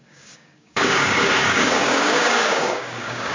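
Loud engine roar that cuts in suddenly about half a second in, steady and dense, easing slightly about two and a half seconds in.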